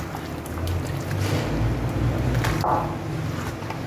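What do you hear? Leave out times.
Hands kneading thick wet marinade into a raw mutton leg in a plastic tub: squelching and squishing, with sharp clicks and clinks now and then.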